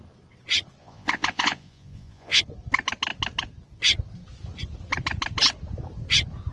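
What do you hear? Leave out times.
A bird-trapping lure recording of mixed moorhen (mandar) and snipe (berkik) calls: quick clusters of short, sharp calls repeated over and over with brief pauses between them.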